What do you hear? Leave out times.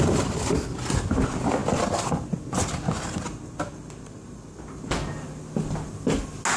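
Scattered clicks, knocks and handling noises.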